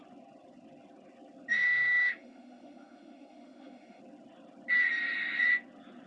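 Two short, steady, high whistle tones, each held at one pitch for under a second, about three seconds apart.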